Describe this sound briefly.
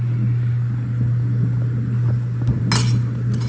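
A metal round cutter clinking against a plate as bread is pressed into circles.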